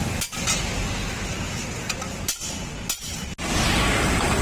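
Hand hammer striking a small iron sheet laid on another hammer's head, shaping a sheet-metal bracket: about four sharp, irregularly spaced metallic strikes. They stop abruptly near the end, leaving a steady background.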